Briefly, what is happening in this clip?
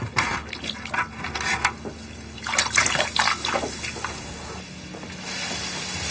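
A ladle stirring and scooping liquid in a large steaming wok of noodles cooking.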